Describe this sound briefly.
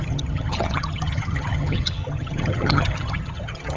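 Lake water sloshing and splashing around a GoPro held at the surface during a swim, with a low wind rumble on the microphone and many small drips and splashes.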